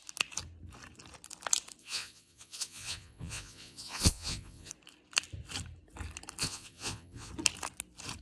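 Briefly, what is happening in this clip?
Clear slime with heart confetti being squished and stretched by hand close to the microphone for ASMR: a dense, irregular run of small pops, clicks and crackles.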